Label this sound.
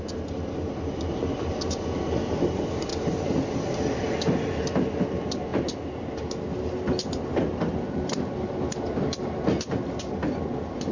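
freight train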